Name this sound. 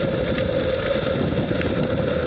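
wind noise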